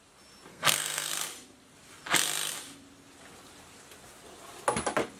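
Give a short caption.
Metal tools and engine parts clinking and knocking on a worktable as a small air-cooled engine is put back together, with its flywheel fitted onto the crankshaft. Scattered sharp clicks and clanks, a few with a ringing edge.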